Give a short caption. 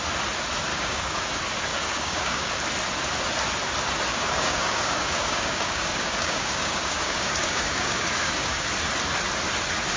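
Steady rain from a thunderstorm pouring down, with a few sharp drip ticks scattered through.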